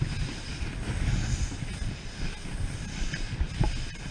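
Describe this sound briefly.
K2 skis hissing steadily as they slide over snow on a downhill run, with a low rumble underneath and a few brief clicks.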